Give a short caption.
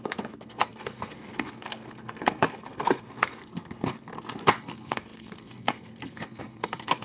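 Plastic shrink wrap being torn off trading card boxes and crumpled in the hands: dense, irregular crinkling and tearing crackles, over a steady low hum.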